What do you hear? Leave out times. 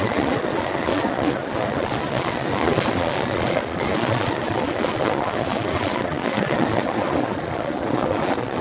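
Mountain bike ridden along an asphalt road, heard through a camera mounted on the bike: a steady noisy rattle of the bike and the road.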